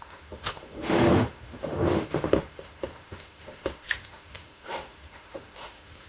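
A person chewing and eating with soft, wet mouth sounds, scattered with light clicks of a plastic spoon against a plastic food tray.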